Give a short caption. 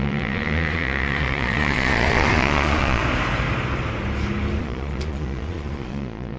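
Street traffic.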